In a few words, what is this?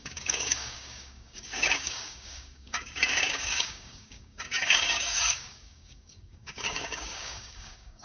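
rake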